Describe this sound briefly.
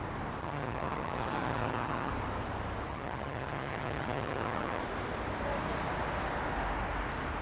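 Steady traffic on a multi-lane city avenue, cars passing one after another with tyre and engine noise.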